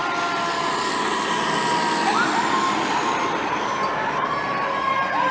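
Fire truck siren: a steady wail sliding slowly down in pitch, with short up-and-down yelps about two seconds in and again, louder, near the end.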